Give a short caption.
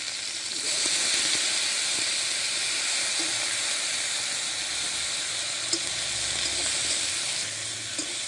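Potato, drumstick and raw banana pieces sizzling as they fry in oil in a steel kadai, with a spice paste added and stirred in with a metal spatula.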